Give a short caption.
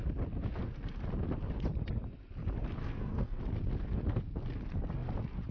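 Mountain bike ridden fast down a dirt trail, heard from a camera mounted on the bike: wind rushing over the microphone with the rattle and knocks of the bike jolting over bumps.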